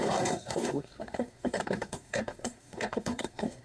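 Handling noise close to the microphone: a quick run of light clicks, knocks and small clinks as the camera is bumped and set back up beside the brass fan parts.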